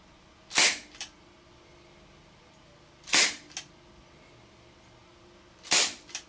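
Propane-powered HFC HG132 airsoft revolver fired three times in double action, about two and a half seconds apart. Each sharp pop is followed by a fainter click.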